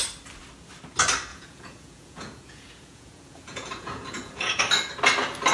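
Dishes clinking in a kitchen as a small bowl is fetched and set out: a few separate knocks, then a busier run of clinks and clatter in the last two seconds.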